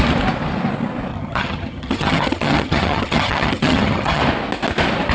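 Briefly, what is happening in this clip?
Fireworks display: a dense, continuous run of sharp bangs and crackling from aerial bursts and fountains.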